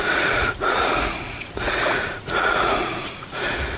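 A man's heavy breathing, soft in-and-out breaths coming about once a second.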